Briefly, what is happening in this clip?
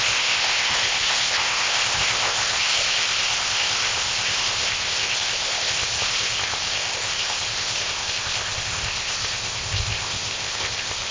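Pork belly sizzling and spitting fat on a hot cast-iron cauldron lid, a steady crackling hiss.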